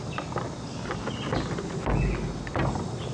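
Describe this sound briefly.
Scattered clicks, taps and knocks of hands handling a Sedici motorcycle helmet while fitting parts of a Bluetooth intercom into it.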